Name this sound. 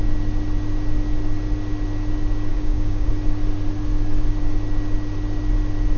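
electrical hum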